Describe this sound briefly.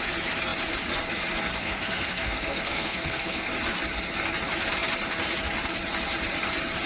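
Steady cabin noise of a jet airliner taxiing, heard from inside the cabin: the engines run at idle with a faint steady whine over an even rush.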